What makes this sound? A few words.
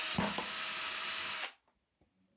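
electric drill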